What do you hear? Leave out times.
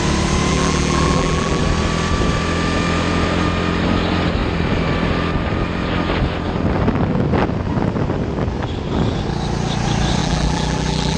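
Go-kart engine heard from the driver's seat, its pitch rising slowly as the kart accelerates through longer stretches and dropping back as it slows for the corners.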